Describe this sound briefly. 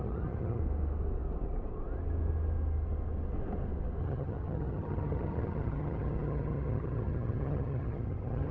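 Motorcycle running at a steady cruise with wind and road noise on the microphone. Its engine note drifts only slightly.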